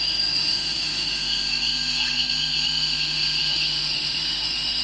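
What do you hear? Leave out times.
Steady night chorus of insects trilling continuously, with a steady low hum underneath.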